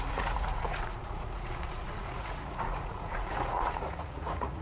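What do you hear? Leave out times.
An off-road 4x4's engine running at crawling speed along a rutted track, with occasional knocks from the body over bumps.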